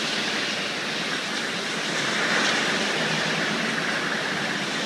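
Hurricane Sandy's storm wind rushing through trees, a steady roar that swells in a gust about halfway through.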